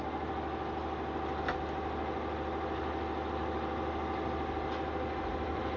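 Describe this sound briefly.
Fishing boat's inboard diesel engine running steadily while going astern.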